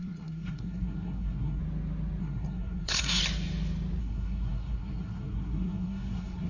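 Steady low hum of a car's engine and road noise inside the cabin, with one sharp click a little over two and a half seconds in.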